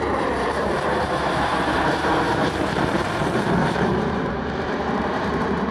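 Loud jet noise from a Lockheed Martin F-22 Raptor's twin Pratt & Whitney F119 turbofans as the fighter pulls through a high-g turn. It cuts in suddenly just after the start and stays loud and dense throughout.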